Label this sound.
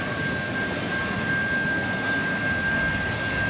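freight train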